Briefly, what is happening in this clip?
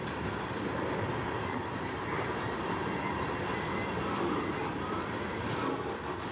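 Freight train tank cars rolling past close by: a steady rumble of steel wheels on rail, with clickety-clack as the trucks cross rail joints.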